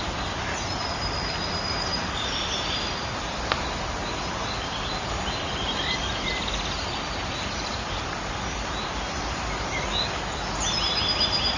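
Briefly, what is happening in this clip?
Songbirds singing over a steady background noise. A whistled phrase that starts high, drops.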